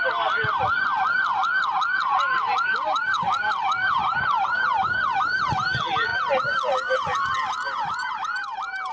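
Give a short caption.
Police car sirens, several at once.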